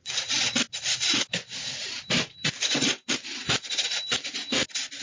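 Metal ball-bearing drawer slides rattling and scraping under a plywood platform as it is worked back and forth, in a string of short strokes with brief stops between them.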